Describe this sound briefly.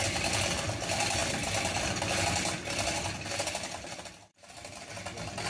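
Hand-pulled hoist on a truss tower, its line rattling through the block with a rapid run of clicks as it is hauled.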